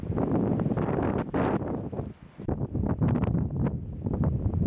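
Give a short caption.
Strong gusty wind on the microphone at a burning wildfire: a rushing, buffeting noise with many short cracks.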